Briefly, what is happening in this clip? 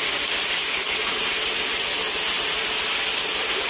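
Steady, even hiss of outdoor background noise.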